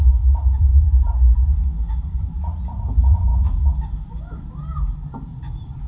Utena, Lithuania, footbridge
4 contact microphones on various parts of a footbridge
June 2018